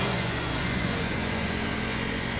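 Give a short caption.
Honda three-wheeler's single-cylinder engine revving hard under load as it is worked up a bank and out through brush.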